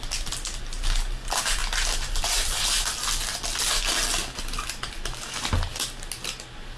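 Foil trading-card pack wrapper being torn open and crinkled by hand: a run of crackling rips and crinkles that dies down near the end.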